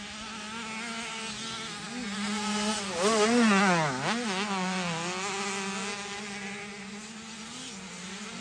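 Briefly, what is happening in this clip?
Motocross motorcycle engines revving, their pitch rising and falling, over a steady engine drone.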